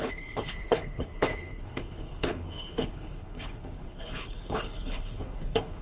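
Metal slotted spoon scraping and tapping against a kadhai as wheat flour is stirred and dry-roasted, with irregular scrapes and clicks about every half second.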